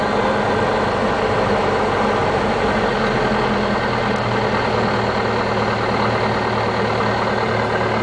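Diamond DA40 Diamond Star's piston engine and propeller running steadily at low taxi power, heard from inside the cockpit. The engine note shifts slightly about three seconds in.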